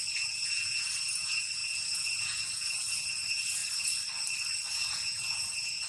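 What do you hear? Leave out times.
Insects shrilling in a steady, unbroken high-pitched drone.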